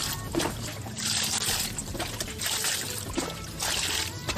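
Water poured from a plastic mug over raw fish pieces in an aluminium bowl, splashing as a hand rubs them clean, in repeated pours of about a second each.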